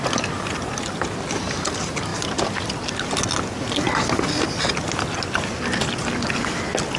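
Cooked crab shells being cracked open by hand and eaten: scattered sharp cracks and clicks, with one louder snap near the end.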